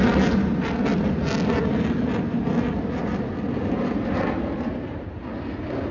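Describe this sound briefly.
Fighter jet flying past at an airshow.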